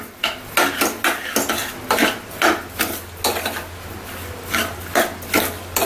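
Metal ladle scraping and clacking against the inside of a stainless steel pressure cooker as cooked chana dal and sugar are stirred, in irregular strokes about two a second.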